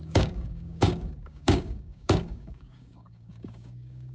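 Four heavy thuds about two-thirds of a second apart: a muddy boot knocking against a Jeep Cherokee's door sill, over the low steady hum of the idling engine.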